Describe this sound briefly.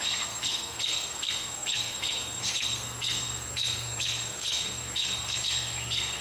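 Songbirds chirping and calling.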